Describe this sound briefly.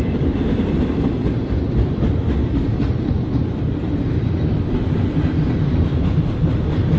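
Freight train cars rolling past, steel wheels clicking over the rails with a steady, loud rumble.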